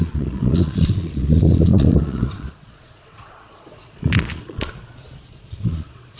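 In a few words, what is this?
wind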